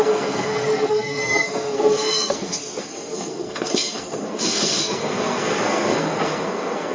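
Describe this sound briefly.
A JR Kyushu DE10 diesel-hydraulic locomotive and a Maya 34 track-inspection car roll close past at low speed. Wheels squeal with a high-pitched screech and clack over the rail joints.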